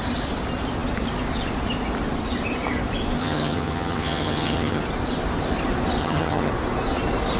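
Steady outdoor background hum with faint, scattered bird chirps.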